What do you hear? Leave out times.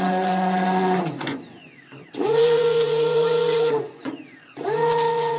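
Pressure washer running, its motor a steady whine under the hiss of the spray, as it blasts boric-acid-hardened casting investment out of a flask.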